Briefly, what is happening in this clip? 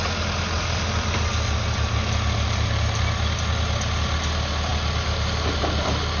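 Small crawler bulldozer's diesel engine running steadily while the machine moves and pushes sand, a continuous low drone.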